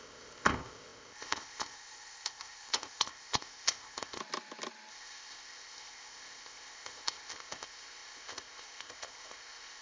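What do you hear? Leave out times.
Knife chopping carrots on a wooden cutting board: irregular sharp knocks, some in quick runs. Underneath is the faint steady sizzle of ground beef browning on sauté in an Instant Pot.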